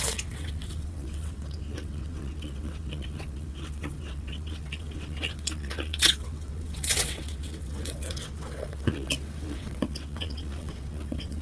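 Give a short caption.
Close-miked biting and chewing of a chocolate cookie choux puff, its crisp cookie crust crackling in irregular crunches throughout.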